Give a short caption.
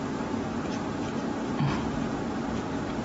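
Snowman felt-tip marker scratching on sketchbook paper as dark areas are filled in, over a steady background hiss.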